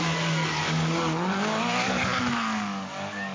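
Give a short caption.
Renault Clio rally car's engine revving hard through a hairpin as the car passes, the revs dropping and climbing with the gear changes.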